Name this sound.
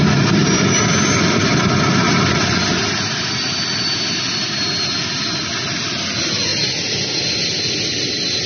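turboshaft engine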